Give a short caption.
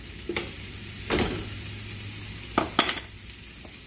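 Thin slices of beef sizzling steadily in oil in a frying pan, with a few sharp clicks and knocks from a metal garlic press being worked over the pan.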